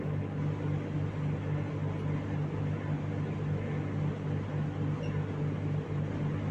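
Steady low hum of kitchen machinery running, with a faint hiss over it.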